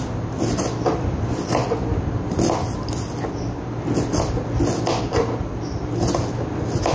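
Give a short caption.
Kitchen knife chopping red onion on a cutting board.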